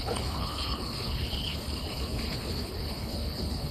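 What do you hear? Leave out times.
Steady high insect chorus with a low rumble underneath.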